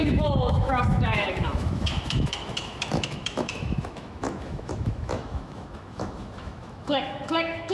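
A grey horse trotting on the dirt footing of an indoor riding arena: a run of soft, quick hoofbeats, about three a second, through the middle. A voice is heard at the start and again near the end.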